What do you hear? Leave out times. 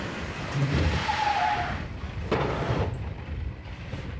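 Articulated tipper truck braking to a stop under full braking.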